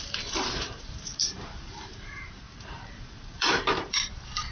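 A metal spatula clatters and scrapes against a plate as a fried cutlet is set down on it. There is a few sharp knocks about three and a half seconds in, the first the loudest, with a lighter click before them.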